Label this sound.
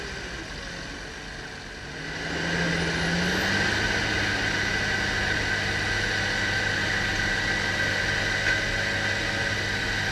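harvester engine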